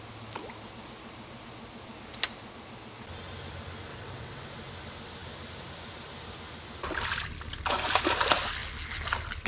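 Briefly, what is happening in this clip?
Hooked rainbow trout thrashing at the pond surface.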